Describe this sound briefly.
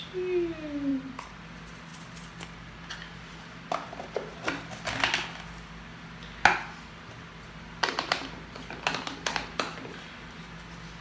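Powdered infant formula being scooped from a tin into plastic baby bottles: scattered clicks and taps of the scoop against the tin and the bottle rims.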